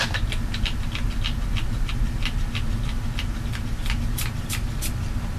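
A run of small, irregular clicks and taps, a few a second, from handling a plastic cosmetic spray bottle and its packaging, over a steady low room hum.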